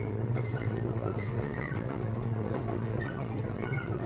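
JR East 115 series electric train heard from the cab while running, with a steady low hum and scattered wheel clicks and clacks over rail joints and points. A brief high hiss comes about one and a half seconds in.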